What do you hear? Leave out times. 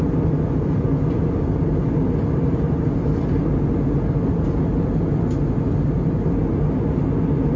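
Steady cabin noise of a jet airliner in flight: the engines and the rush of air heard from inside the cabin as an even, low-pitched drone that does not change.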